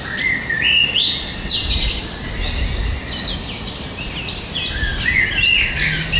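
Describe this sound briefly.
Several small songbirds singing and calling at once, with many quick overlapping chirps, trills and short sliding notes.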